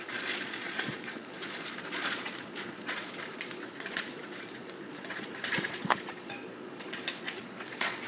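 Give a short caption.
Plastic zip-top bag crinkling and crackling irregularly as it is handled and turned inside out to free the warm cornstarch bioplastic.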